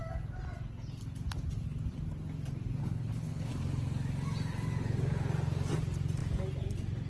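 A macaque grooming a man's hairy leg: faint picking and scratching clicks from its fingers in the leg hair, over a steady low rumble that swells in the middle.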